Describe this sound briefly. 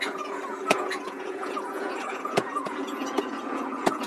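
Bedding being shaken and tossed while a bed is made: cloth rustling and flapping, with a few sharp knocks.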